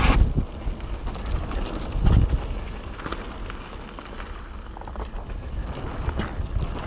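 Kona Process mountain bike riding fast down a dirt trail: tyres rumbling over the ground and the bike rattling over bumps, with wind buffeting the microphone. Heavy knocks come right at the start and again about two seconds in, and it runs quieter through the middle.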